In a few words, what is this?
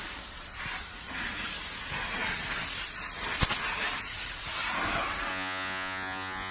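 brazing torch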